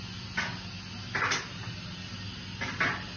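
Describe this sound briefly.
Metal knocks and clanks from work on a truck chassis and its wheel: three loud ones.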